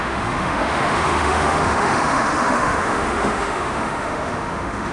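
Street traffic: a vehicle passing, its tyre and engine noise swelling to a peak about two seconds in and then fading back into steady traffic noise.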